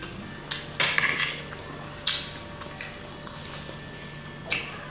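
Metal spoons and forks scraping and clinking on ceramic plates as food is scooped up, loudest in a cluster of scrapes about a second in, with single clinks a little after two seconds and near the end.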